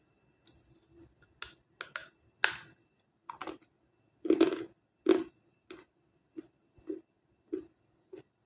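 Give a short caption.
Close-up mouth crunching of a brittle slab of 'black star' eating clay, bitten and chewed.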